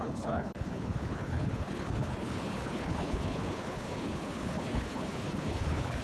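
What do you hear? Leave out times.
Ocean surf breaking and washing up the beach in a steady rush, with wind buffeting the microphone.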